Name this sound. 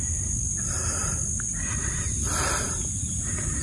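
breathing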